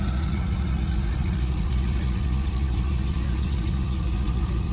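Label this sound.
car engine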